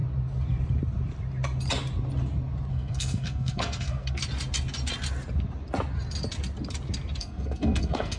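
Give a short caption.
Scattered metallic clicks and ticks of steel tie wire being twisted around rebar with a hooked tie tool, with the tool and wire knocking against the bars. Under it runs a steady low hum.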